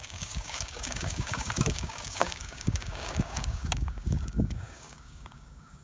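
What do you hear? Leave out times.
Mountain bike rolling over a rough, grassy trail: irregular clicks, rattles and knocks over a low rumble.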